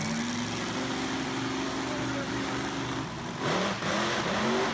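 Monster truck engine running steadily, then revving hard in rising surges about three and a half seconds in, as the truck drives up onto a crushed car. Loud bursts of noise come with the revs.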